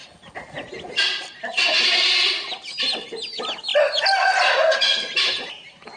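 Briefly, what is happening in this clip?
Chickens clucking and a rooster crowing.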